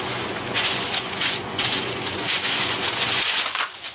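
Paper baguette bags rustling and crinkling as baguettes are handled and dropped into a plastic shopping basket. A steady low hum runs under it and stops shortly before the end.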